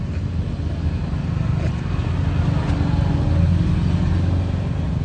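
A motor engine running with a steady low hum, getting louder toward the middle and easing off again.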